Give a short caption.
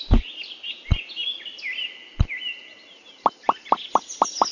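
Small pebbles being set down one at a time on sand, each a sharp click: seven spaced taps.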